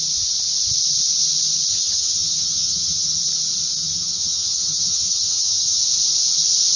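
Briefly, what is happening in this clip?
Brood V 17-year Magicicada periodical cicadas chorusing: a loud, steady, high-pitched drone that swells a little now and then.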